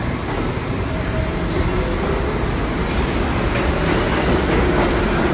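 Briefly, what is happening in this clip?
R68 subway train pulling out of the station, with a steady rumble and wheel clicks that grow louder as it picks up speed.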